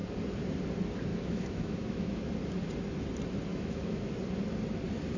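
Steady low rumble of a room's ventilation or air-conditioning, with a few faint clicks of paper and tape being handled as straw pieces are pressed down.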